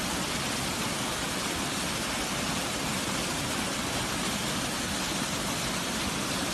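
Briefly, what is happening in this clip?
Waterfall.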